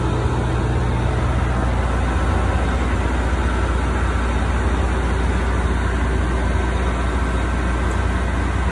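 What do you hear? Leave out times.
The power-folding grain tank covers of a John Deere T660 Hillmaster combine opening: a loud, steady machine hum with a constant low drone.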